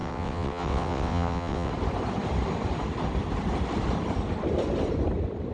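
Steady rush of wind and road noise from riding an electric motorcycle through traffic; the bike itself makes almost no sound. The hiss eases a little about five and a half seconds in.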